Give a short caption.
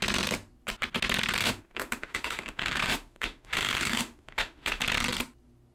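Small magnetic balls clicking and clattering against one another in a quick series of short rattling bursts.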